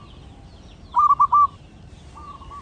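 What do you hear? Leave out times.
Zebra dove calling.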